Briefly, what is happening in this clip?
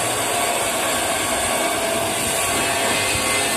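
A steel plastering trowel scraping and smoothing a skim coat of finishing plaster over a concrete wall.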